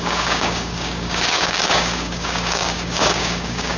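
Plastic bubble wrap crinkling and rustling in bursts as it is handled and pulled apart by hand.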